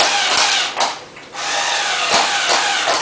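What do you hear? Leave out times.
Small electric motors in a Lego Technic model of a UNIC URW-094 spider crane, running through plastic gears as the outrigger legs unfold.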